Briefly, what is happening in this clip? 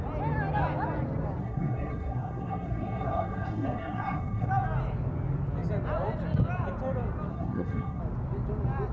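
Players' distant shouts and calls across an open soccer field over a steady low rumble.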